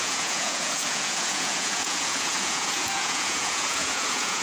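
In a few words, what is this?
stream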